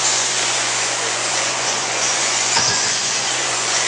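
1/8-scale electric RC buggies running on a dirt track: a steady hiss of motors and tyres with faint high whines rising and falling as they accelerate, over a constant low hum. A light knock about three seconds in.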